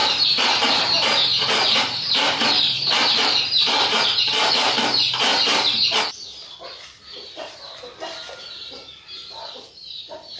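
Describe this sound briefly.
A few sharp clatters of bowls and pots set down on a concrete floor.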